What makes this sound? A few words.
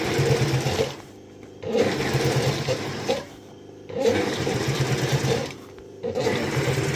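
sewing machine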